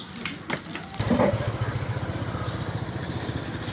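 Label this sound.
engine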